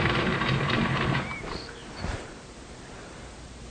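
Metalworking lathe running steadily, then switched off and running down about one and a half seconds in. A light knock follows.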